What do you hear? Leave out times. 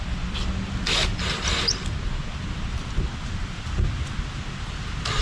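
Cordless drill driving screws into a plywood panel.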